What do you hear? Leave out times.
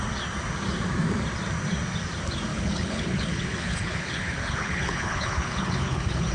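G-scale USA Trains NYC PA-1/PB-1 model diesel locomotives running on garden track: a steady low motor and gear hum, with the wheels clicking regularly over the rail joints.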